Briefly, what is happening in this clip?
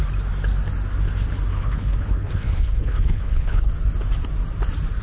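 Wind buffeting the microphone as a low, uneven rumble, over steady high-pitched insects calling and a few short chirps.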